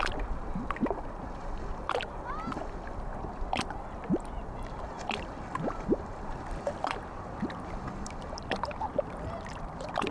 Presteskjær, 1394 Nesbru, Norway, soundscape
13 August, ~13:00